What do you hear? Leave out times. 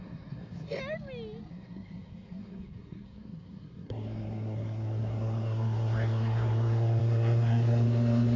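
Lifted Ford Super Duty's Power Stroke diesel running under way.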